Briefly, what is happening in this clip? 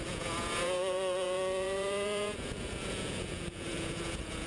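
Honda CR125 125cc two-stroke single-cylinder engine of a shifter kart at race pace, heard from the driver's helmet camera. It revs up through the gears in several runs, the pitch climbing and dropping at each quick upshift, with rougher, broken running between the runs as it comes off the throttle for corners.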